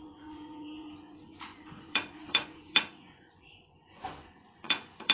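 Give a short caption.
A metal butter knife clicking and scraping against a non-stick frying pan and the bread as butter is spread on a sandwich: about a dozen sharp, separate taps scattered through.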